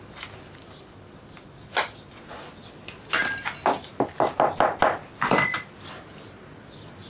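Sharp taps of a metal hand tool on a sand-filled wooden moulding flask: one tap about one and a half seconds in, then a quick run of about eight taps from about three to five and a half seconds in, some with a short metallic ring.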